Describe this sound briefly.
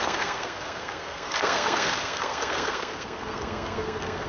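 Shallow, fast trout-stream riffle rushing close by.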